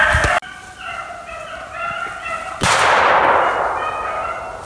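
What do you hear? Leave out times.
Pack of beagles baying on a rabbit's track, many voices overlapping.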